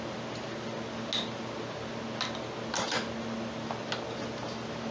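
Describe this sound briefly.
Metal parts clinking as a front wheel hub with its brake disc is handled and seated onto the ATV's steering knuckle.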